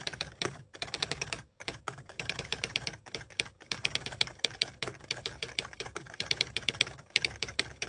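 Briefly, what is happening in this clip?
Rapid typewriter key clacking in quick runs.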